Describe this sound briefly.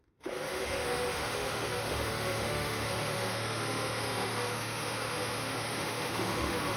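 Corded electric power saw cutting through a wooden wall.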